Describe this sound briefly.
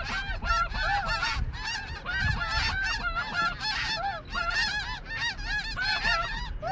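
A large flock of snow geese calling overhead as it circles in to land: a dense, continuous chorus of many short, overlapping honking calls.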